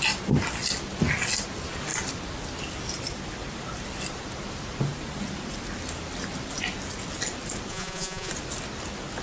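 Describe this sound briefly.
Hands kneading and squeezing a moist, grainy wheat-and-semolina kibbeh dough.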